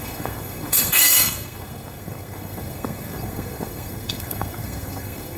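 A bread pakora (bread slice coated in daal batter) deep-frying in hot oil in a steel pan: steady sizzling with small crackles, and a brief loud burst of hissing about half a second in.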